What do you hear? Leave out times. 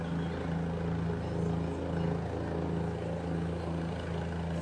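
Helicopter hovering close by, a steady low drone of rotor and engine.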